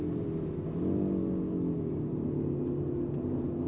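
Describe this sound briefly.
Audi RS 3's turbocharged 2.5-litre five-cylinder engine heard from inside the cabin, pulling under hard acceleration.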